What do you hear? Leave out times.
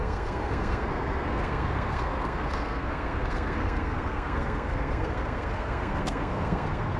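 Road traffic heard from a bicycle-mounted action camera while riding: a steady rush of passing vehicles with heavy wind rumble on the microphone.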